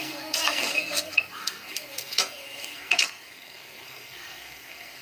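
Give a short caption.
Meat and whole spices being stirred and scraped in a cooking pot while sautéing, with clinks of the utensil against the pot and a light sizzle.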